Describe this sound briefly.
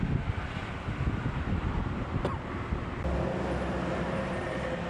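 Toll-road traffic noise.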